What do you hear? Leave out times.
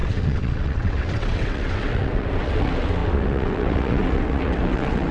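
Wind buffeting the camera microphone and knobby tyres rolling over a wet dirt trail during a fast mountain bike descent: a steady low rumble, broken by scattered knocks and rattles from the bike.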